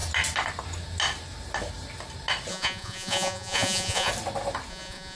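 Kitchen utensil clinking and scraping against a container and saucepan as homemade applesauce is spooned into the pan: a run of sharp clinks, then a busier patch of scraping and clinking about two and a half seconds in.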